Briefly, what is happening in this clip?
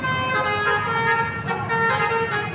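Tour bus's telolet horn playing a tune: a run of held horn notes stepping from pitch to pitch, over a steady low rumble.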